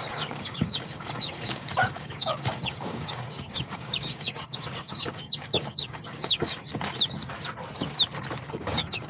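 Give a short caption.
Day-old chicks of İspenç, Brahma, bantam Cochin and Sultan breeds peeping together in a brooder.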